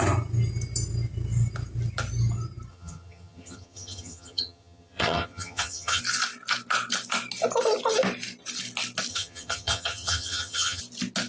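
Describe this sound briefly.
Metal spoon stirring and scraping through a wet mix of grated raw potato and flour in a stainless-steel bowl, with a few sharp clinks against the bowl's side.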